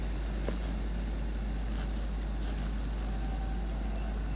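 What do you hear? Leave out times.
Steady low rumble and hiss of outdoor background noise.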